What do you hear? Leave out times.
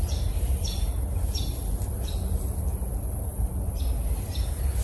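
Outdoor ambience dominated by a steady low rumble of wind on the microphone, with a few faint rustles and light knocks from movement in long dry grass.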